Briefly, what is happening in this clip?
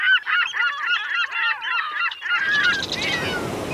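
A flock of birds calling in quick, repeated cries that thicken into a dense chorus.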